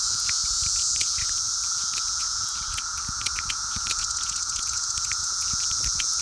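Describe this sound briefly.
Steady droning chorus of 17-year periodical cicadas: a high, hissing drone over a lower steady buzz, with scattered sharp clicks and crackles throughout.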